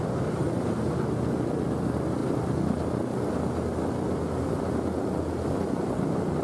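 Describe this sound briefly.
Consolidated PBY Catalina flying boat's two radial engines running steadily on the ground with the propellers turning.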